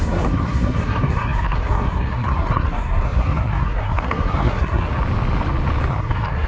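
Wind rumbling on the microphone while riding an e-bike, with the tyres crackling and rattling over a rough dirt trail.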